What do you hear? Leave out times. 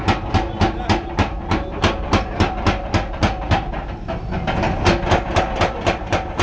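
45 kg Hercules spring-type mechanical power hammer running.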